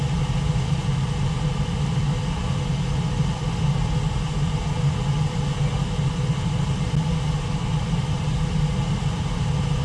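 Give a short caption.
Waterfall and river rapids making a steady, unbroken roar, heaviest in the low rumble with a hiss of white water above it.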